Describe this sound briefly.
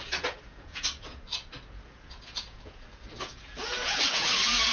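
Scattered clicks and knocks of hand tools on an engine block.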